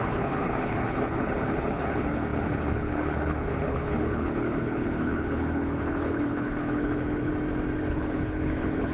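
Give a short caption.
Motorcycle engine running while riding along a road, over steady wind and road rumble.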